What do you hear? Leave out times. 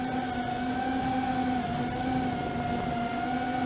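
FPV quadcopter's electric motors and propellers whining steadily in flight, the pitch wavering slightly as the throttle shifts.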